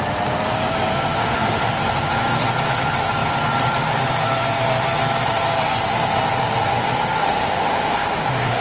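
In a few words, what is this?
chainsaw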